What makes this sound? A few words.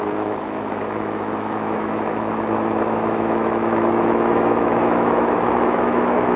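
helicopter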